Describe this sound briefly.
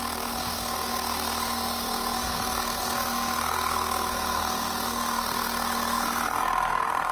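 Delta bench grinder running with a wire wheel brushing rust and old paint off a metal ice cream freezer crank handle: a steady motor whine under the rasp of the wire bristles. The sound shifts abruptly several times.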